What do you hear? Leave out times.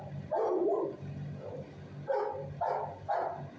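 Shelter dogs barking repeatedly in runs of short barks with brief pauses between, over a steady low hum.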